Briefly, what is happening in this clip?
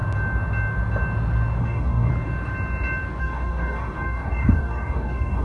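Diesel locomotive of an approaching train, still out of sight, running with a low rumble.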